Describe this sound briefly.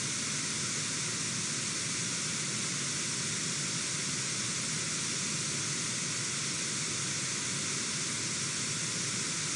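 Steady rush of flowing river water, an even hiss with no distinct events.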